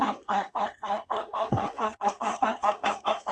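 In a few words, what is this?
chicken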